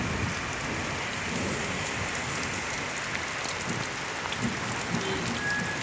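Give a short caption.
Heavy rain pouring down steadily, with uneven low rumbles of gusting wind underneath.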